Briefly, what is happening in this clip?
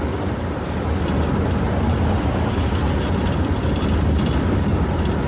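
Steady low road and engine rumble of a car cruising on a freeway, heard from inside the cabin.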